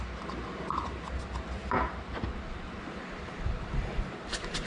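Plastic jars of epoxy sculpting putty and their lids being handled: two sharp clicks about one and two seconds in, then a quick run of faint ticks near the end.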